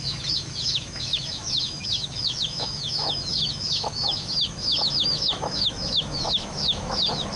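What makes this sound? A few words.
chicken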